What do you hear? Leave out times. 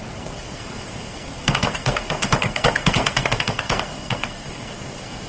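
Computer keyboard typing.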